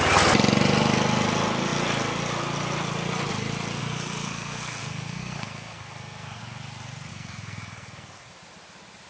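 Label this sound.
motorcycle engine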